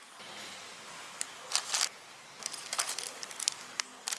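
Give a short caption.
Clear plastic bags of small toy building-block parts crinkling in short bursts as hands handle them, with the loose pieces inside shifting.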